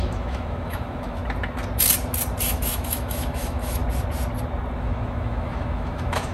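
Hand trigger spray bottle spritzing a beef chuck roast in a smoker: a quick run of about a dozen squirts, lasting under two seconds, a third of the way in. A few single clicks come before and after it, over a faint steady hum.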